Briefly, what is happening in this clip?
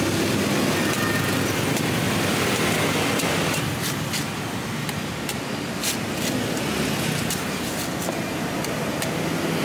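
Steady street traffic noise, with vehicle engines running and passing, and a few sharp knocks scattered through it from a cleaver cutting into a young green coconut.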